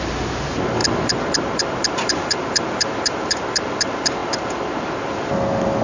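A faint, even run of about fifteen sharp ticks, roughly four a second, which stops about four and a half seconds in; a faint steady tone comes in just before the end.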